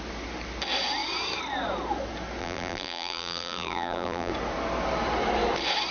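Four Emax CF2822 brushless outrunner motors driving propellers, throttled up and back down three times. Each run is a whir of about two seconds that rises in pitch and falls again, with a steady high whine over it.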